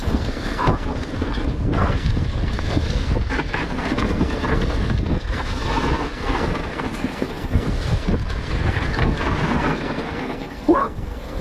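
Wind buffeting the microphone and e-mountain bike tyres rolling fast over a leafy dirt trail on a descent, with scattered knocks and rattles from the bike. A brief rising squeak comes near the end.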